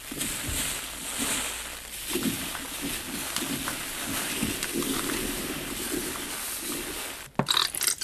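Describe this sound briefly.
A foamy, soap-soaked bath sponge squeezed again and again in gloved hands.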